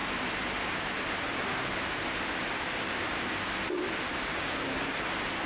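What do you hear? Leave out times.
Steady hiss of background noise, with a few faint clicks and knocks scattered through it.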